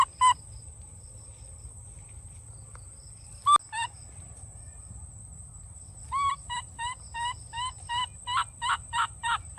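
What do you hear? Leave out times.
Baby macaque giving short, high-pitched, rising-and-falling calls: two pairs of calls.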